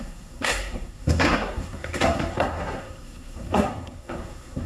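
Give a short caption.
Knocks and clacks of transmission parts and hand tools being handled on the bench during a valve body install.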